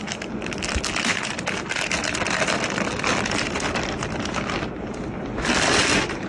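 Clear plastic packaging crinkling and crackling as it is handled and pulled off a pack of suit fabric. A dense run of crackles is followed about two-thirds through by a louder swish of plastic and then a single sharp click.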